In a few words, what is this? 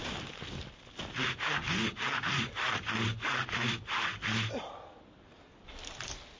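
hand saw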